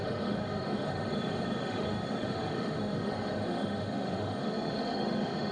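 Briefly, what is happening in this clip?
Cabin noise of an Agusta A109E Power twin-turbine helicopter during takeoff: a steady turbine whine with several high tones over the rotor's noise.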